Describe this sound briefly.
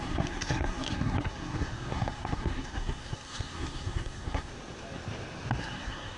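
Wind rumbling on the microphone and surf washing up over wet sand. Scattered sharp clicks and knocks come from handling a landed shark and working at the hook and leader with pliers.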